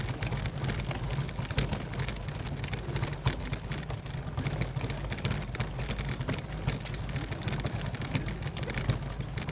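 Specialized Tarmac SL7 road bike rattling over rough cobblestones on a steep climb: a dense, irregular clatter of small knocks over a steady low rumble.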